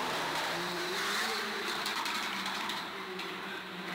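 Ford Fiesta ST's engine revving hard as the car accelerates past, loud, with a few sharp crackles about two seconds in.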